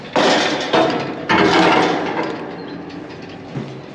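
Metal valve end of a propane transfer hose clanking and scraping against a galvanized steel railing as the hose is hung up: two loud metallic knocks with a short ringing scrape after each, the second about a second after the first.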